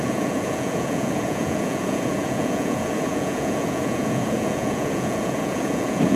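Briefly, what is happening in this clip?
UPS delivery truck's engine working hard under throttle while its rear wheels spin in deep snow, a steady rumbling drone, with a few brief knocks scattered through it.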